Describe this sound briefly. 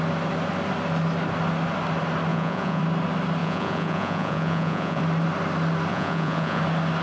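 Claas Jaguar 970 self-propelled forage harvester chopping wheat for silage, with a Fendt tractor pulling the dumper alongside: a steady engine drone with a strong low hum and the rush of the chopper.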